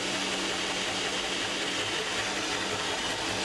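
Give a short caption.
Cordless drill driving a hole saw into a bamboo tube held in a mitering jig, running steadily under load as it cuts the miter.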